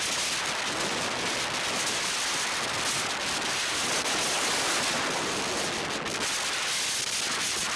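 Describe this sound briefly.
Strong wind buffeting the microphone in a loud, continuous rush, with heavy waves breaking on the shore underneath.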